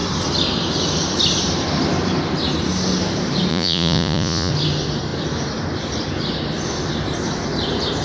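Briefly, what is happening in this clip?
A chorus of small birds chirping and tweeting in many quick, short calls over a steady hiss and a low hum.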